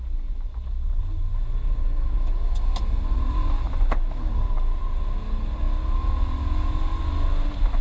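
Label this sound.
car engine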